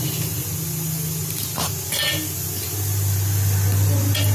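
Biscuits being snapped by hand and dropped into a stainless-steel mixer-grinder jar: a few sharp clicks and crackles about two seconds in and again near the end, over a steady low hum.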